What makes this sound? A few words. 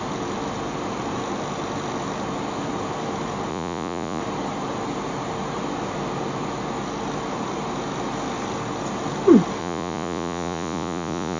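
room tone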